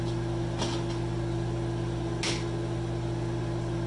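Oster microwave oven running with a steady low hum, heating marshmallow Peeps packed in a plastic bottle. A single sharp click sounds about two and a half seconds in, with fainter ticks around the one-second mark.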